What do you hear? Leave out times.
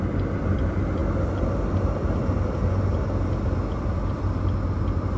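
2008 Chevrolet Malibu's four-cylinder engine idling: a steady low hum.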